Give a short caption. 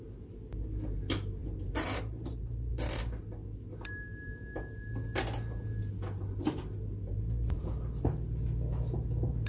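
Scattered clicks and small rustles of a nylon zip tie being pulled tight around a dryer's wiring harness, and its tail snipped with scissors.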